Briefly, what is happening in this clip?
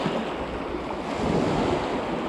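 Small waves washing in over flat sand at the water's edge.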